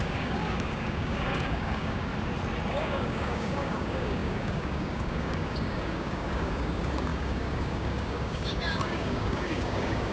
Sanchong, New Taipei City - Play basketball
Play basketball, Next to schools, Rode NT4+Zoom H4n